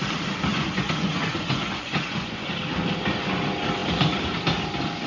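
Narrow-gauge goods train rolling past, a steady rumble with irregular clicks and clanks of wheels on rail joints and couplings. A faint steady tone joins about three seconds in.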